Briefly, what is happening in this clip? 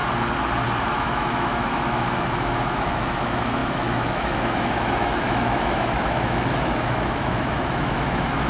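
MBTA diesel commuter train approaching slowly.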